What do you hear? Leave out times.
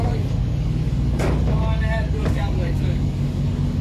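A heavy truck's diesel engine idling, a steady low hum.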